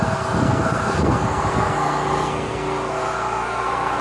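An engine running steadily, a constant hum at an unchanging pitch.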